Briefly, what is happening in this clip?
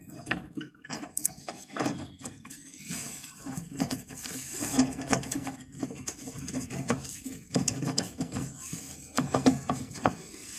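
Metal gearbox parts of a two-wheel tractor clicking, knocking and rubbing as they are handled and fitted by hand into the transmission. The clicks and scrapes are irregular.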